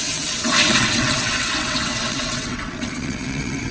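Pressure-assisted toilet flushing: the Flushmate 503 pressure vessel in a Gerber Ultraflush tank releases its compressed water into the bowl in a forceful rushing whoosh. The rush eases a little about three seconds in.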